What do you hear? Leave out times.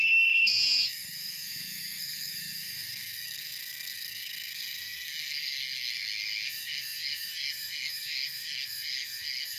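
Gareng cicadas calling in a continuous high-pitched buzz.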